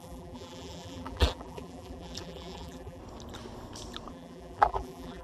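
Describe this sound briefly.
Footsteps running through grass and leafy undergrowth.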